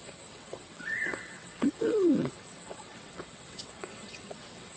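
Steady, high-pitched drone of insects, with a few faint clicks and short voice-like sounds over it.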